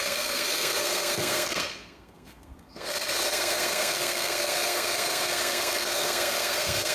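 Electric drill running under light load, spinning a PET bottle on a rod, with a steady motor whine. It stops about one and a half seconds in, starts again about a second later and then runs steadily.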